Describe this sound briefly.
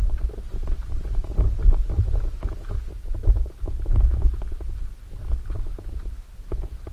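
Mountain bike descending a rough dirt singletrack, heard as a muffled, low rumble of tyres and frame over the ground with frequent irregular jolts from bumps and rocks. It is recorded through a defective GoPro whose audio is muffled.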